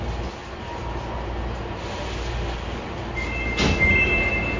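Hankyu 5300 series resistance-control commuter train heard from inside the car, rolling slowly along an underground platform with a steady low rumble. From about three seconds in, a high steady brake squeal sounds for over a second, with a knock about three and a half seconds in.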